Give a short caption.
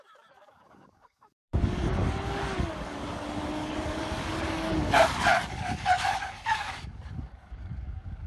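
SUV engine revving hard as it is driven on pavement, with the revs climbing, falling and climbing again.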